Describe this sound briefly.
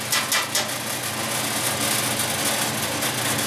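A 1960s Boice Crane 14-inch bandsaw running with a steady motor hum and whir on its newly fitted blade.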